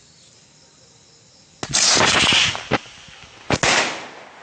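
Diwali firework rocket launching with a loud hiss about two seconds in, ending in a crack, then a sharp double bang as it bursts in the air, with a fading tail.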